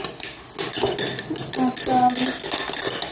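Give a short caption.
Metal spoons stirring and scraping a thick slime mixture in glass bowls, with many irregular sharp clinks of spoon on glass.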